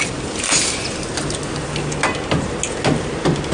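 Trailer electrical plug and cord being handled and pushed into the pickup's bumper socket: a few short, light clicks and knocks, the sharpest about half a second in.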